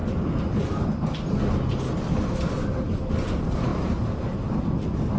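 Tram running along the track: a steady rumble of wheels on rail, with scattered light clicks.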